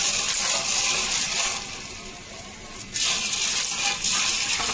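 Soaked kidney beans being rubbed and swished by hand in water in a steel bowl, rattling and clinking against the metal in bursts, with a quieter pause about two seconds in.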